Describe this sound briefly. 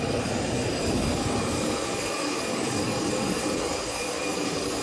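Steady cabin noise of an airliner: a continuous engine and air-system rush with faint high whines running through it.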